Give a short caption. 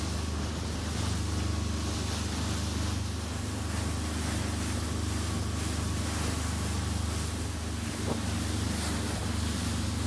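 Motorboat under way through choppy sea.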